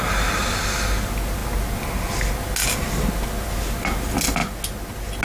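Light clicks and taps of small lock pins and a thin metal tool against a 3D-printed plastic padlock and a plastic parts dish, as the pins are pushed out of their chambers. A few scattered clicks, then a quick run of louder clicks near the end.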